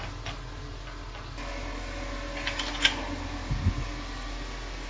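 Steady hum of a desktop computer's cooling fan running, with a few light clicks about three seconds in and soft knocks of handling just after.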